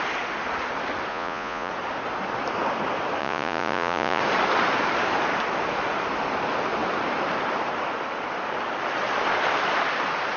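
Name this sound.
sea waves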